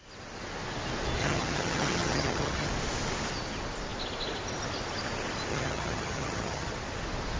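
Steady rushing of ocean surf, fading in over about the first second and a half and then holding even.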